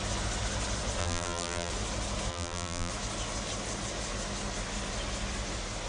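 Railway locomotive standing and running steadily: an even, low engine hum with a hiss above it.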